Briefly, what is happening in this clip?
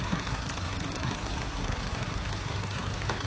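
Tow truck's engine running at a steady idle, a constant low hum.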